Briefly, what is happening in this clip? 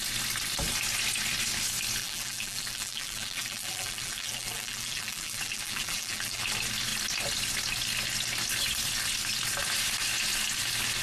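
Beef short ribs sizzling as they brown in hot oil in a skillet: a steady crackling fry with scattered sharp pops.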